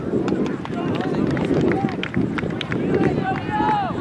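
Indistinct murmur of spectators' voices at a youth soccer match, with scattered short clicks and ticks and a brief raised voice near the end.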